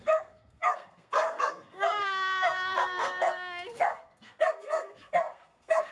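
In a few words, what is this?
dog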